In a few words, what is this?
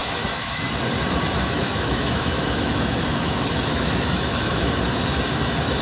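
steam locomotive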